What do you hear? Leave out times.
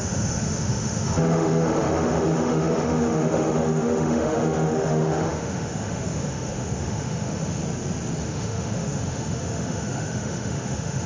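Steady cabin noise of a de Havilland Canada DHC-6 Twin Otter's twin Pratt & Whitney PT6A turboprop engines and propellers as the plane taxis.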